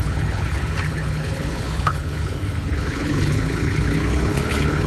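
Steady low rumble of road traffic and motor vehicle engines, with a couple of light clicks as plastic cups and bags are handled.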